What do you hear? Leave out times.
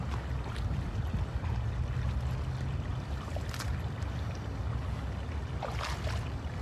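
Water trickling and dripping as a magnet-fishing rope and magnet are hauled out of a shallow drainage ditch, with a few splashes and sharp clicks scattered through.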